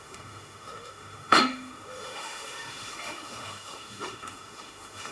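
A spatula knocks once against the pan with a sharp clank about one and a half seconds in, then stirs and scrapes through thick frying masala in the pan, with a lighter knock near the end.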